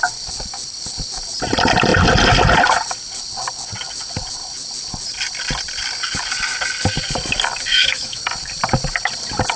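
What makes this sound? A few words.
underwater camera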